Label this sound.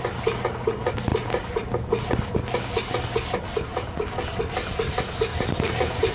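model steam engine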